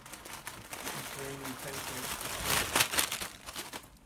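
Plastic crisp packets crinkling as they rustle against a face, with sharper, louder crackles about three seconds in.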